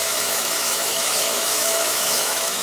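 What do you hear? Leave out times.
Bench belt sander running while a strip of oak is pressed against the belt: a steady motor hum under the rasp of wood being sanded.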